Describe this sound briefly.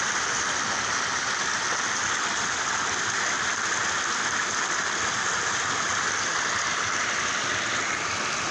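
Steady hiss of rushing water.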